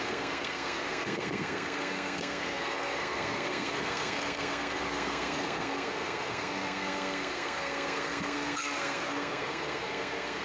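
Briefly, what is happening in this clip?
Liebherr R926 compact excavator working with its bucket on a stony slope: the engine and hydraulics run steadily, the note stepping up and down in pitch as the arm moves.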